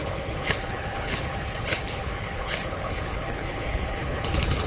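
Steady low rumble and hiss from a GoPro camera's microphone as it moves through brush, with a few faint, irregularly spaced sharp clicks.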